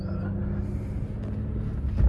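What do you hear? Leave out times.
BMW 325e's 2.7-litre inline-six engine running under way, heard inside the cabin with road noise.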